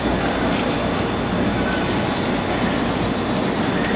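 Salt being sprinkled by hand over raw rainbow trout, a few faint, soft high patters in the first second, over a low steady room hiss.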